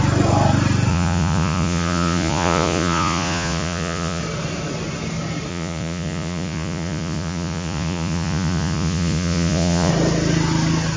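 Motor traffic: a low, steady engine hum over a hiss, swelling about half a second in and again near the end as vehicles go by.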